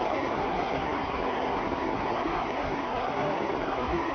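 Steady rush of flowing water, an even unbroken noise.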